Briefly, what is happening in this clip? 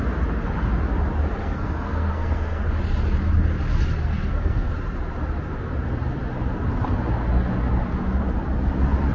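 Road traffic on a seafront road: a steady background of cars.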